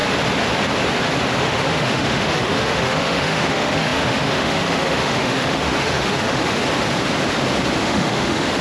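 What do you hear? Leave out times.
Waterfalls cascading over sandstone ledges into pools: a steady, even rush of falling water.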